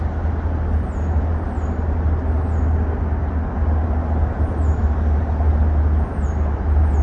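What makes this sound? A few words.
slingshot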